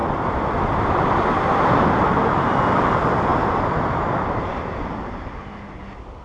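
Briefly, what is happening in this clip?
Airflow rushing over the microphone of a pole-mounted action camera during paraglider flight.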